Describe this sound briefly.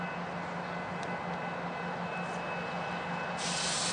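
Diesel freight locomotives approaching at low speed, their engines giving a steady hum.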